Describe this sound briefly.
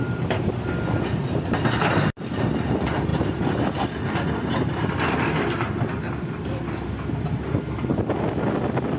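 A Komatsu tracked excavator's diesel engine running steadily, with the clatter of its machinery and tracks as it works and moves on the beach.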